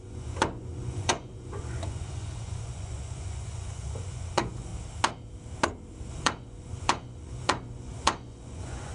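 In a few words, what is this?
hammer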